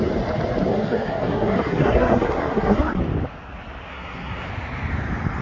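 A tipper road train's trailers rolling past on their many axles, with loud steady tyre and diesel rumble that cuts off suddenly about three and a half seconds in. After that comes a quieter steady rush of wind on the microphone and passing road traffic.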